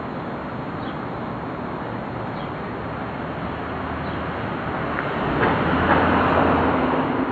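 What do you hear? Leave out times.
Street background noise.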